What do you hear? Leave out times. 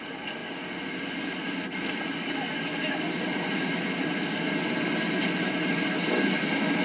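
A vehicle engine running steadily, with indistinct voices.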